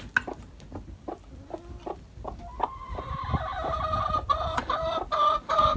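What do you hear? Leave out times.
Chickens feeding at a feeder: scattered sharp clicks of pecking.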